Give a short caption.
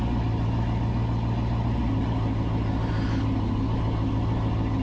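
Fox-body Mustang drag car's engine heard from inside the stripped cabin.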